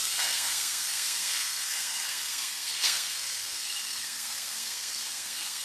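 Steady hiss with no words over it, and a single faint click about two and a half seconds in.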